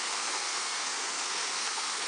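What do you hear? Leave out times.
Mountain stream cascading over boulders: a steady, even rush of water that does not change.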